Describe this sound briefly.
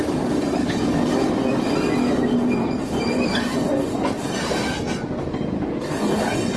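Train wheels rolling slowly over jointed track and points, heard at an open window of a 4-CEP slam-door unit: a steady rumble and clatter, with several short bursts of screeching and brief squealing tones as the wheels take curves and pointwork.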